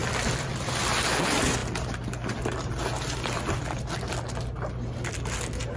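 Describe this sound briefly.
Clear plastic wrapping crinkling and rustling as a compressed, plastic-sealed innerspring mattress is unrolled and unfolded by hand.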